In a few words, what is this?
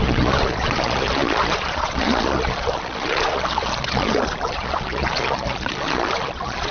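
kayak paddling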